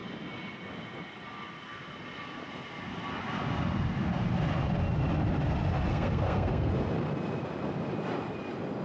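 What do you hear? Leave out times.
Airbus A320-214 jet engines running as the airliner passes, a whine gliding slowly down in pitch over a steady jet roar.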